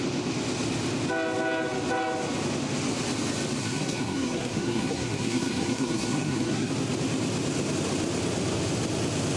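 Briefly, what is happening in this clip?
Norfolk Southern diesel locomotives climbing upgrade at full throttle, engines wide open as they pass close by.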